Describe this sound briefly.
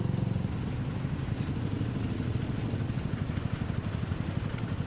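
Motorcycle engine running under way, its note rising and falling a few times.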